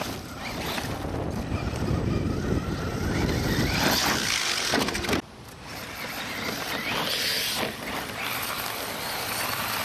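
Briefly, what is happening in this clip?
Acme Trooper radio-controlled short-course truck driving hard over dirt and jumps, its motor and tyres on loose gravel rising and falling in surges.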